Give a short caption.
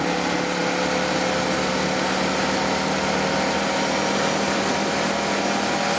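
Motorcycle engine running at a steady road speed, with a constant rush of wind and road noise.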